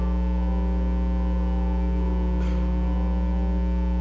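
Steady electrical mains hum, a low buzz with many overtones, running unchanged on the recording. A brief faint noise comes about two and a half seconds in.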